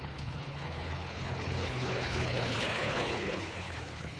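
A motor vehicle passing by: a low engine hum and rushing noise that swell to a peak about two and a half seconds in, then fade.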